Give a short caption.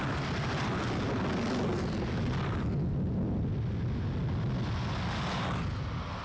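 A procession of Harley-Davidson V-twin motorcycles rumbling past, heard as a loud, continuous engine noise that swells and eases as bikes go by.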